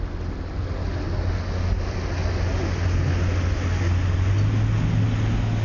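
Tour boat's engine running with a steady low hum that grows a little louder about halfway through, under wind on the microphone and water rushing past the hull.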